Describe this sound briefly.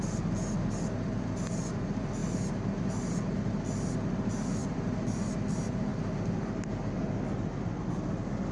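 Short, sharp hisses from an aerosol spray can of primer fired in quick dabs, a few early and a rapid run of about a dozen later, over a steady machine drone with a low hum.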